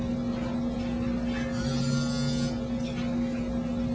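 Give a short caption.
Steady electrical mains hum: room tone under a silent sign-language recording.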